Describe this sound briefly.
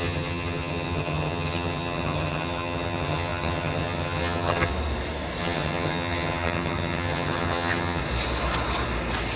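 Steady low hum of a 12-volt inline bilge air blower running, pushing fog through perforated drain pipe, with a faint hiss and scattered light ticks.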